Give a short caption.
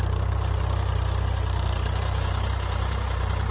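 Swaraj 855 FE 4WD tractor's three-cylinder diesel engine running steadily while pulling an 11-tine cultivator through dry soil.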